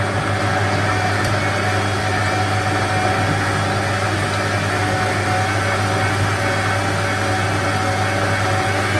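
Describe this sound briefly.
Hotpoint WF250 front-loading washing machine in a short spin burst.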